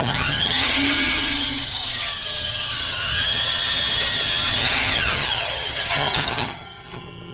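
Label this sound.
miter saw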